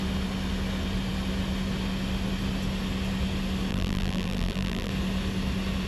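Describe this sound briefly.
Jet airliner taxiing, heard inside the cabin: a steady engine drone with one constant low hum.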